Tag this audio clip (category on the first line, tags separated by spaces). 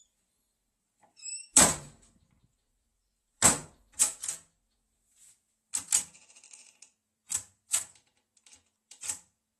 Sound effects > Objects / House appliances
close door lock